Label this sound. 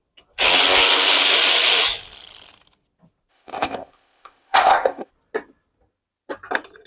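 power tool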